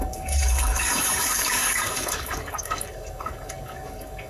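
Liquid plaster (gypsum slurry) pouring from a plastic bucket into the filling hole of a silicone mould, a splashing pour that is strongest in the first half and then tapers to a trickle. A faint steady hum runs underneath.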